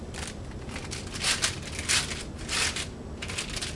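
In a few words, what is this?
paper wrapper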